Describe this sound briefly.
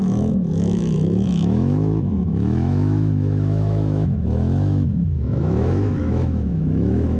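ATV engine revving up and down over and over as it is ridden.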